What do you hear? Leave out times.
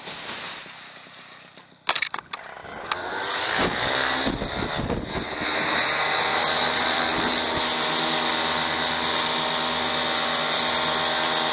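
Paramotor engine and propeller.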